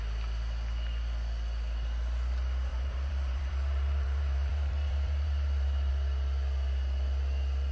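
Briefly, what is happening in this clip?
Engine of a modified 1980s Toyota Land Cruiser hardtop jeep running steadily at low revs.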